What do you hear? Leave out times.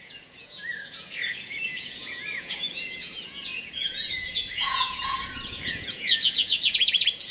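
Songbirds chirping and trilling in a dense, overlapping chorus.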